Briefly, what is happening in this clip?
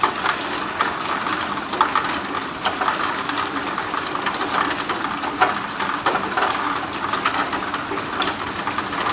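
Steady rain falling on wet ground and puddles, with many sharp drop hits.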